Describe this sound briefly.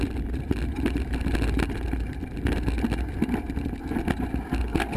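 Kona hardtail mountain bike riding fast down dirt forest singletrack: wind buffeting the action camera's microphone, with tyre rumble and the bike rattling over bumps.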